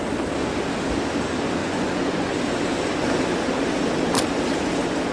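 Steady rushing of water circulating in live-seafood holding tanks, with a faint low hum underneath and a single short click about three-quarters of the way through.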